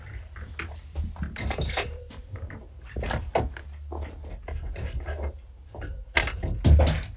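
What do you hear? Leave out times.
Kittens moving about close to the microphone: a run of knocks, thumps and rustles.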